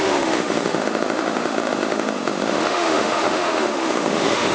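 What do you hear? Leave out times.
Poulan Super chainsaw's two-stroke engine running just after a cold start, revved up and down over and over.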